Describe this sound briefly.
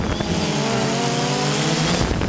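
DJI Phantom 2 quadcopter's motors and propellers buzzing, heard from the GoPro on board.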